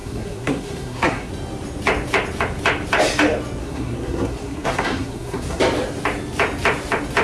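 Food being struck on a cutting board in uneven runs of sharp knocks, several a second at times, over a steady kitchen hum.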